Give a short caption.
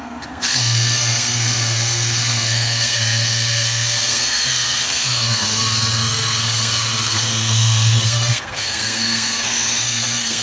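Pneumatic random-orbital sander running against a car door's steel panel, sanding off paint down to bare metal to prepare it for body filler.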